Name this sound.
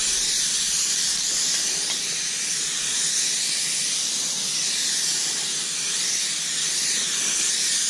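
spray paint can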